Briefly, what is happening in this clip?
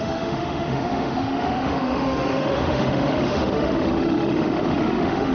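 Keihan electric commuter train accelerating along an underground station platform: the motor whine rises slowly in pitch over wheel and rail noise, which grows louder as the cars pass.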